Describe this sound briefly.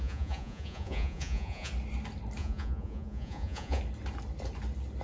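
Pestle grinding a thick paste of almonds and spices with milk in a mortar, making faint, irregular scraping and knocking.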